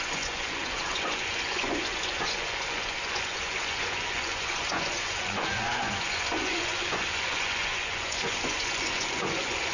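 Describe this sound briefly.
Spice paste sizzling steadily as it fries in oil in a small pan, with a spatula scraping and clicking against the pan now and then as it is stirred. The paste is being fried until fragrant and kept moving so it does not burn.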